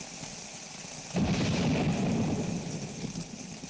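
Heavy rain falling, then a sudden loud thunderclap about one and a half seconds in that rumbles and slowly fades.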